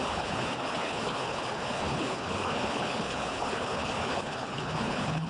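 Muddy flash-flood water rushing along a paved street, a steady, even rush of water.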